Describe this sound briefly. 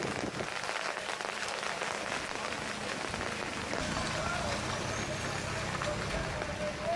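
Rain falling.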